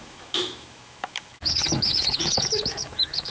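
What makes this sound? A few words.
corncrake chick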